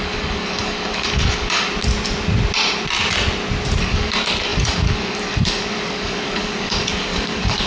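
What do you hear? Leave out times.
Irregular light clicks and knocks of hard plastic being handled: a toy remote-control stunt car, its batteries and battery holder being fitted and put together.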